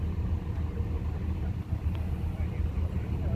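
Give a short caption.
A vehicle engine idling with a steady low rumble, with people talking faintly now and then.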